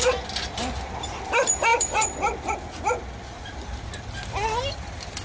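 Dog whining and yipping in an excited greeting: a string of short pitched calls that bend up and down, several in quick succession about one and a half seconds in, then a longer rising call about four and a half seconds in.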